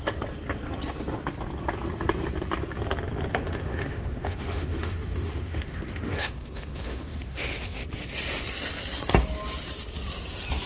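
Zip on a black nylon bag being pulled, with scratchy rustling and handling of the fabric and a sharp click about nine seconds in.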